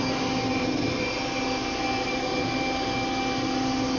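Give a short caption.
Electric leaf blower running steadily with a constant motor whine and rushing air.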